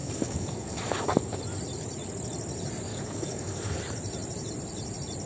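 Steady high-pitched chirring of insects, with two or three faint clicks a little over half a second in.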